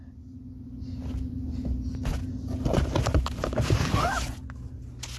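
Rustling, scraping and knocking of a phone being handled with its camera covered, growing louder and busiest about two and a half to four and a half seconds in, over a steady low hum.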